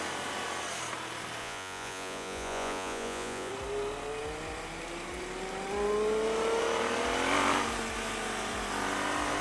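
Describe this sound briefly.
Kawasaki Z900's inline-four engine accelerating through the gears, its pitch climbing and breaking at each upshift several times over.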